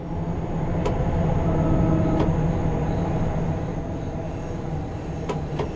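Class 314 electric multiple unit running: a steady low rumble with faint whining tones over it and a few sharp clicks, a little louder about one and a half seconds in.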